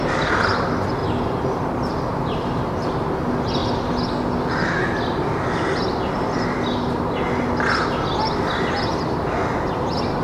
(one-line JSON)
{"title": "Ленинский пр-т., Москва, Россия - Courtyard of an apartment building", "date": "2020-06-26 16:14:00", "description": "Courtyard of an apartment building. Summer day. Sunny. You can hear birds chirping and crows cawing loudly. Then the sweeper makes a noise.", "latitude": "55.71", "longitude": "37.59", "altitude": "153", "timezone": "Europe/Moscow"}